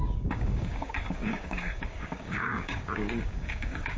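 A dog's short, faint vocal sounds, among scattered small clicks and knocks.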